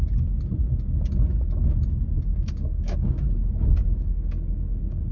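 Low steady rumble of a car driving, heard from inside the cabin, with a run of small sharp clicks and rattles, roughly three a second.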